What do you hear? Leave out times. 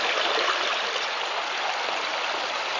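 Small forest brook babbling steadily as it flows through a shallow channel.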